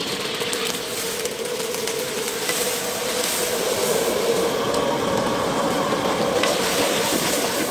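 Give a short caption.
Wok cooking in a commercial kitchen.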